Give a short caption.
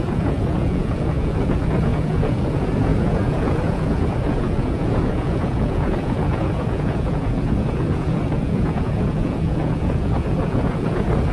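Harley-Davidson Sportster 883's air-cooled V-twin engine running steadily at cruising speed, heard under wind rushing past a helmet-mounted camera.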